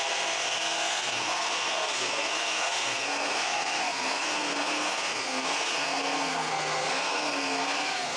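Supercharged donk doing a burnout: the engine revs up and down at full throttle while the spinning rear tyres squeal. The squeal and the engine note rise and fall together, roughly once a second.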